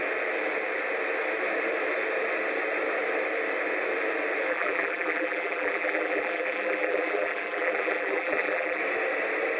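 FM static hiss from a Yaesu FT-857 transceiver's speaker, tuned to the ISS downlink with no voice coming through: the receiver is open on noise between transmissions.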